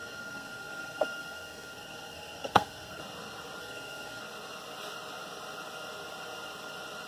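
Steady electrical hum and hiss with a faint constant tone, broken by two short clicks: a small one about a second in and a sharper, louder one near three seconds in.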